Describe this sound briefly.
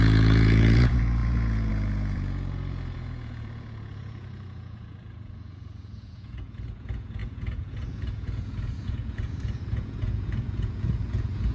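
Stunt tractor's diesel engine being revved hard.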